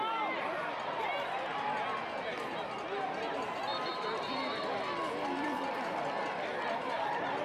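A football crowd of many voices shouting and talking at once, a steady din with no single voice standing out.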